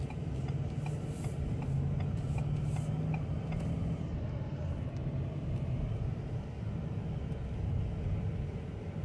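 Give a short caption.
Cab sound of a 2021 Ford F-150's 5.0-litre V8 pickup pulling away and gathering speed: a low, steady engine and road hum.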